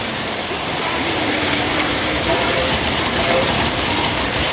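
Three-rail model train running along its track close by, a steady rolling rumble and rattle of wheels on the rails.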